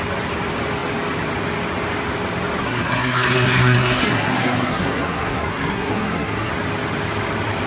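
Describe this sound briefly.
Cable-driven BART Oakland Airport Connector people-mover car running along its guideway, heard from inside the cabin.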